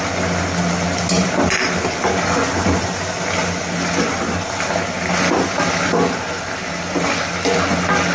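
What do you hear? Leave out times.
Wooden spatula stirring boiled beetroot, carrot and potato in oil in a metal kadai, with irregular knocks and scrapes against the pan over a faint steady sizzle.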